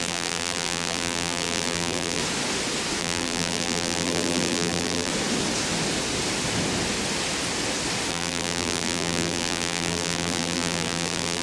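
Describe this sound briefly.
Heavy rain falling steadily in a thunderstorm.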